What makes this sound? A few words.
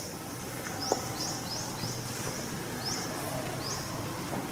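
nature ambience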